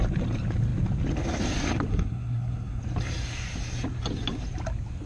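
Freshly cast, still-hot aluminum casting held in tongs and quenched in a tub of water: three bursts of hissing sizzle about two seconds apart as it is dunked, with water sloshing. A couple of sharp clicks near the end.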